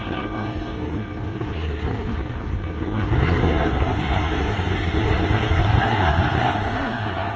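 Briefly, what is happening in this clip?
Airbus A380's four jet engines during a landing and rollout. The steady engine noise grows.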